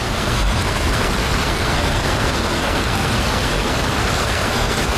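Steady rain falling, fading in at the start and then holding even.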